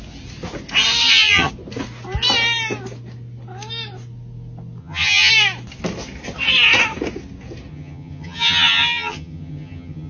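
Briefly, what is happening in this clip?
A cat chirping and chattering in about seven short bursts of quick, warbling calls.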